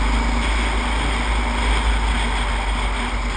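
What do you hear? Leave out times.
Dirt bike engine running while riding, heard through a bike-mounted camera with wind rumbling on the microphone.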